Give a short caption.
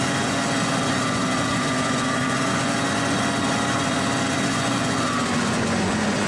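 Vintage snowmobile's two-stroke engine running steadily at trail speed, heard from aboard the sled.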